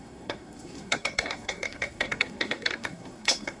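Close-miked eating of cheesecake: an irregular run of small wet mouth clicks from chewing, several a second, starting about a second in.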